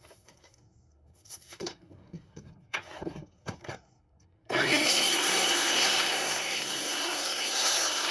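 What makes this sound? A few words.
miter saw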